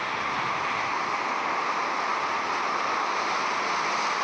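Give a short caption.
Jet engines of a Boeing 737 airliner as it rolls out along the runway just after touchdown.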